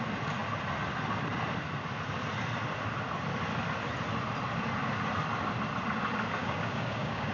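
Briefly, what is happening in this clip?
Freight train of intermodal flatcars rolling past at close range: a steady rumble of steel wheels on rail.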